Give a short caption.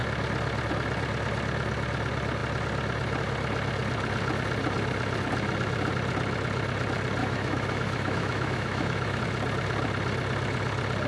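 Cessna 140's piston engine and propeller running steadily.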